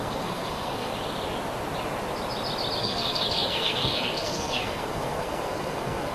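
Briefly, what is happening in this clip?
A bird calling a phrase of rapid, repeated high notes that grows louder, drops slightly in pitch and ends on a quick rising note, over a steady outdoor background hiss.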